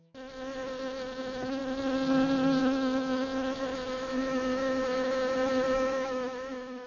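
A bee buzzing: a steady, slightly wavering drone that starts suddenly just after the start and fades away near the end.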